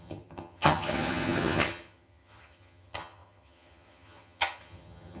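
Cordless drill-driver running for about a second as it backs a screw out of a dishwasher's service access panel, followed by two short knocks.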